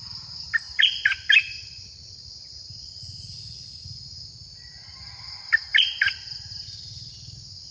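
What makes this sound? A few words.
bulbul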